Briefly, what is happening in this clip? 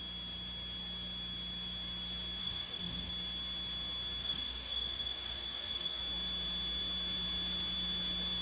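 Steady high-pitched line-up test tone over tape hiss and a faint low hum, the reference tone that goes with colour bars on a videotape.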